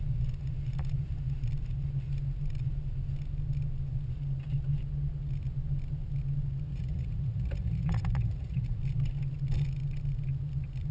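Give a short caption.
Steady low engine and road rumble heard inside a car's cabin while driving slowly, with a few scattered sharp ticks.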